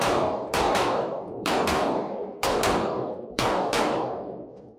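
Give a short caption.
CZ Tactical Sport 2 Orange 9mm pistol firing at an indoor range, each shot ringing on in the room's echo.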